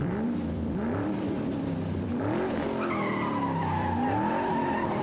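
Car engine revving up and falling back again and again, with tyre squeal joining in from about two and a half seconds in.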